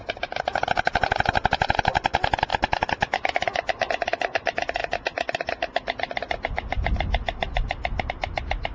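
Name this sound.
white stork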